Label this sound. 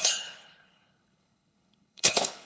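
steel target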